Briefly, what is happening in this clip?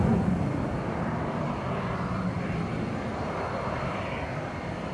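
Twin Williams FJ44 turbofans of a Cessna Citation CJ4 business jet climbing away after take-off.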